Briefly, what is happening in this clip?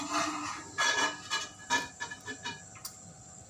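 A steel spatula scrapes and clinks against an aluminium pan, stirring cashews, almonds and raisins as they fry in ghee.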